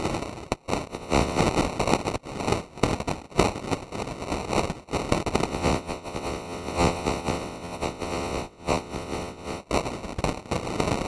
Sound effects > Objects / House appliances
Error TV 5 Noise Crushed
Error, Radio